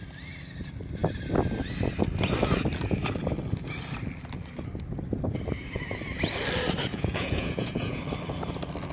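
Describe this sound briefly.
Brushless electric motor of a 2WD Traxxas Slash RC truck on sand paddle tyres whining up and down in pitch as it accelerates across sand, over a steady low rumble of wind on the microphone.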